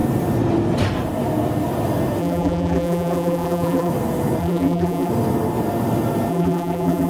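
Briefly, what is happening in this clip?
Meitetsu 1200 series electric train running at speed, heard from on board: a steady rumble of wheels on rail and running gear.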